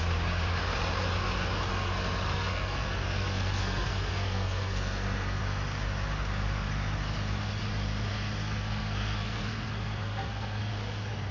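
A vehicle running: a steady low engine hum over even rolling and road noise.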